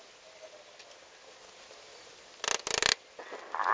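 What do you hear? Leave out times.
Hammer blows nailing bamboo slats onto a wooden frame, coming in short groups of quick sharp strikes. Faint insect sounds continue between the blows.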